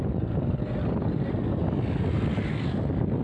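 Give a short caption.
Wind buffeting the microphone during a bike ride along a road, a steady low rumble of riding noise.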